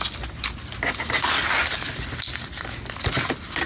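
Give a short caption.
Handling noise from a foam-clay half mask and its straps being turned over and shifted on a cutting mat: scattered, irregular taps, clicks and rustles.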